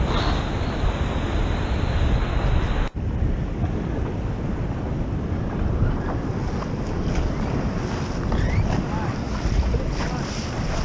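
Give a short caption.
Wind buffeting the microphone of a camera mounted on a stand-up paddleboard's nose, over the rush and splash of water along the board.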